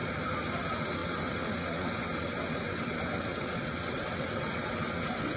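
Steady, loud rushing of a fire hose spraying water at full pressure, with a low engine hum underneath.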